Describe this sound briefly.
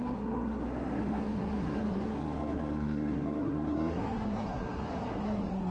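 Twin-cylinder race motorcycle's engine at racing speed from an onboard camera, revving up through the gears with sudden drops in pitch at each shift.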